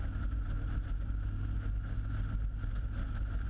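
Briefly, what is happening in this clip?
Cruiser motorcycle running steadily at road speed, its engine drone mixed with wind rush on the bike-mounted camera.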